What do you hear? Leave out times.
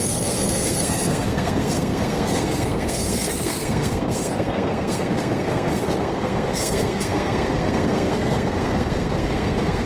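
Express passenger train running at speed, heard from the coach: a steady rumble of wheels on rails with clickety-clack over the rail joints.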